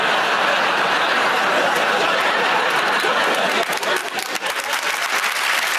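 Studio audience applauding, with the separate claps standing out more sharply from about three and a half seconds in.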